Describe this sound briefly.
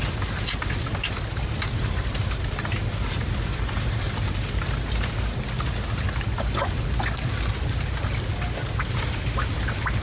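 Scattered light patter and clicks of elongated tortoises stepping through a shallow muddy rivulet, their feet splashing and scraping on wet ground, over a steady low rumble.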